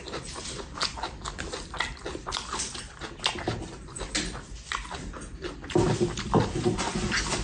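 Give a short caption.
Close-up chewing and mouth clicks of a person eating rice and boiled egg by hand.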